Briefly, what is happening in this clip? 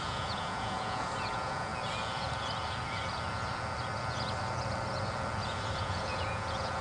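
Amtrak GE Genesis diesel locomotive approaching at a distance.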